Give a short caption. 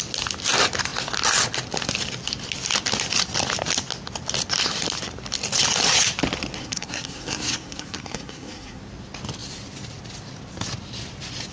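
An NBA sticker pack wrapper torn open and crinkled by hand.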